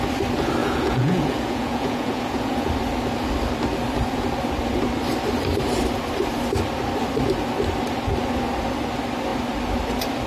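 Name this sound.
handling noise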